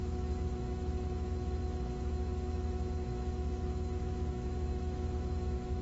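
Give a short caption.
Steady electrical hum with several fixed tones over a constant hiss, unchanging throughout, with no other sound.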